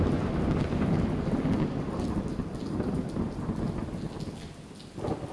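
Heavy tropical rain pouring down with rolling thunder, the rumble loudest over the first couple of seconds and easing off, then swelling again near the end.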